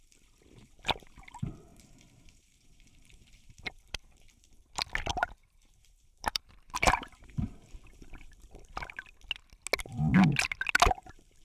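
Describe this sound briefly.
Water sloshing and gurgling around an underwater action camera, with irregular sharp clicks and knocks and a few louder rushing bursts, as a spearfisher hauls in a line hand over hand.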